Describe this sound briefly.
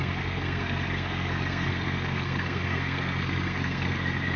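Tractor-driven grain thresher running steadily: the tractor's diesel engine drones under the steady load of the thresher, with the whirr and rush of the machine's drum and fans over it.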